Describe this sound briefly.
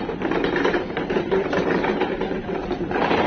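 Metal flatbed hand trolley being pushed over a tiled walkway, its small wheels and deck clattering in a rapid, continuous rattle.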